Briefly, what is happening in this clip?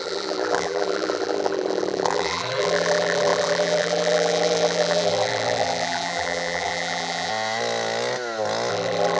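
Solo 642 vintage 106 cc two-stroke chainsaw running, revved up and down several times with the chain free.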